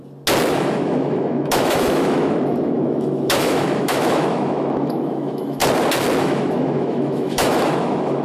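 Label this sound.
pistol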